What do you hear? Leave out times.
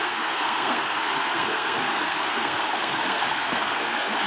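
Rapids of a swollen, muddy river rushing over boulders.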